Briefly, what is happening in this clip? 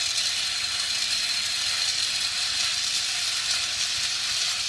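Toy gearbox motor of a Zoids Death Stinger scorpion model whirring and clicking steadily as it walks, driven from a wired remote control.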